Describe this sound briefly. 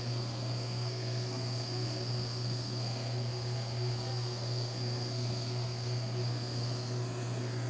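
Small handheld heat torch burning steadily, its flame heating a copper wire lug to melt solder inside it.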